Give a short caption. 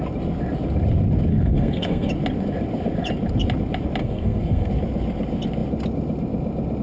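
Steady low wash of the sea around a small open boat.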